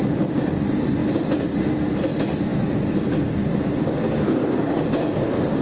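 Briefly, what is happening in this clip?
Cabin running sound of a resistance-controlled Nishitetsu 5000 series electric train at speed: a steady low hum from the traction motors under the noise of the wheels on the rails.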